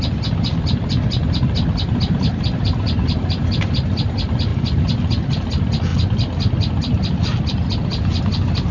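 Insect chirping in a fast, even rhythm, about four or five high pulses a second, with a thin steady high tone above it and a constant low rumble underneath.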